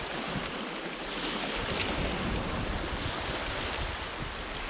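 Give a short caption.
Sea waves washing against a rocky shore, a steady rush, with wind buffeting the microphone in low gusts.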